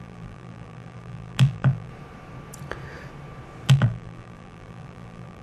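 Computer mouse clicking: two quick clicks, then two more about two seconds later.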